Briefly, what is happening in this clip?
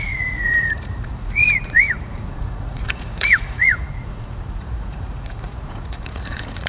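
Small child's bicycle with training wheels rolling over an asphalt street.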